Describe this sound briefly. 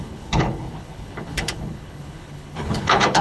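Light metallic clinks and clicks from a short steel chain and its bolt hardware: the chain is hung on the toolbox's long mounting bolt and a nut and washer are run on and tightened. The clicks come irregularly throughout.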